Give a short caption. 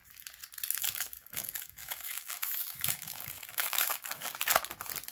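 Foil wrapper of a Pokémon booster pack crinkling and tearing as it is pulled open by hand.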